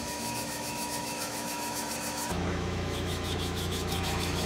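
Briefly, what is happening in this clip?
Hand sanding of metal knife parts with abrasive paper.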